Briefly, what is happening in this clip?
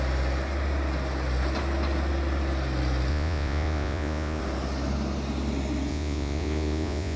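Caterpillar tracked excavator's diesel engine running with a deep steady hum and a constant higher tone, its note stepping up and down as the hydraulics take load while the bucket moves earth.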